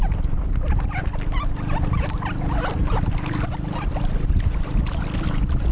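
Wind buffeting the microphone over water lapping and splashing against a small wooden boat's hull.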